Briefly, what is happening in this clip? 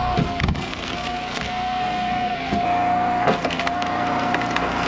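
Engine-driven hydraulic log splitter running steadily while its ram forces firewood through the wedge.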